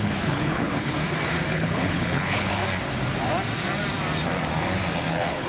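Motocross bikes' engines running hard at high revs, a loud, steady, continuous engine noise as the riders head down the track.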